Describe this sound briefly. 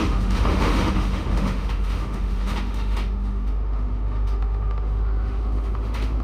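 A city bus on the move, heard from on board: a loud, steady low rumble of engine and road with a constant hum.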